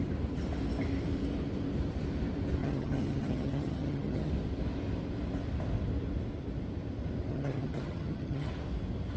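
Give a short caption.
Intermodal freight train of wagons carrying lorry semi-trailers rolling past on the track, a steady rumble of wheels on rails.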